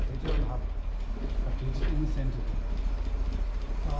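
1955 Land Rover Series 1 engine idling steadily with a low, even rumble.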